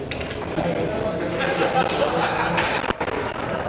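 Indistinct chatter of several spectators talking at once in a billiard hall. The sound cuts out briefly twice, once right at the start and once about three seconds in.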